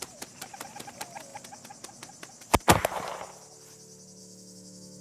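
A shotgun fired at a flying dove about two and a half seconds in: a sharp double crack with a short echoing tail.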